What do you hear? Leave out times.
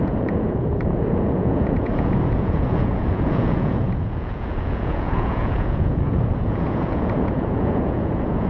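Wind buffeting the microphone during a paragliding flight.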